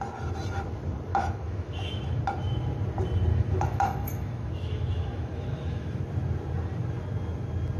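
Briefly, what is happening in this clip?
A spatula tapping and scraping against a non-stick kadhai while butter melts in it.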